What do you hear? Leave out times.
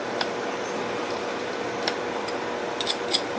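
Carving knife making small cuts into a wooden rifle stock: a few faint, irregular clicks over a steady low hiss.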